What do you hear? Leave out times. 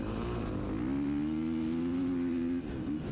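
A KTM 350 four-stroke single-cylinder dirt bike engine heard from the rider's helmet, revving hard, its pitch rising and falling again and again as the throttle opens and shuts through the dunes.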